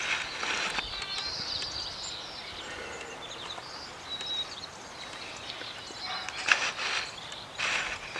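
Small birds chirping throughout, with a few crunching footsteps on gravel near the end.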